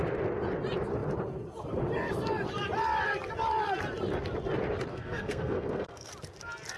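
Players shouting to one another during an amateur football match, over a steady, loud rumbling noise that drops away about six seconds in.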